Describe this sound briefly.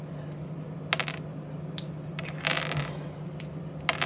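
Small plastic LEGO bricks clicking and clattering against each other and the tabletop in scattered bursts, as pieces are picked through.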